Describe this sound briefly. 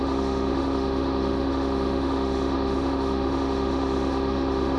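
Electric inflation pump running steadily as it pumps air through its hose into an inflatable boat's tube: a loud, constant motor hum that does not change in pitch.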